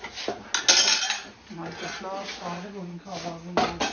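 Wooden spoon stirring and scraping thick semolina halva in a frying pan, with a loud scrape about a second in.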